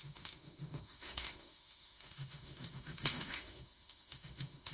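Chef's knife slicing through a crisp-skinned seared duck breast, the blade tapping the wooden cutting board as each cut goes through: several sharp taps at irregular intervals.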